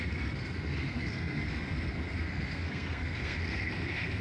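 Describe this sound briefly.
Union Pacific freight train of covered hopper cars and boxcars pulling away past the tracks: a steady rumble of wheels on rail.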